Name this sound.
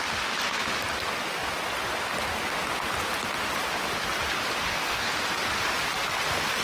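rain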